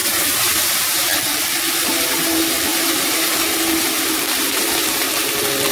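Cooked rice sizzling as it goes into a kadai of hot sesame-oil tempering and is stirred with a metal spatula: a steady hiss, with one light tap of the spatula about a second in.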